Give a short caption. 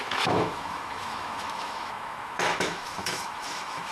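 Knocks and thuds of a large MDF sheet being handled and laid on wooden sawhorses, and of tools being set down on it: a few scattered sharp knocks.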